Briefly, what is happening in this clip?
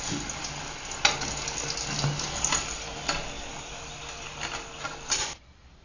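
Mandazi dough frying in hot oil: a steady sizzle, with a few sharp clinks of metal utensils (a slotted spatula and a perforated skimmer) against the metal pot.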